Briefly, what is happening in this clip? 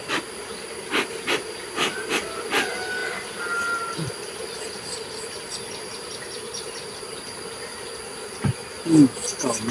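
Honeybees of a crowded, populous colony buzzing in a steady hum over an opened wooden hive, with scattered clicks and knocks as the frames are handled.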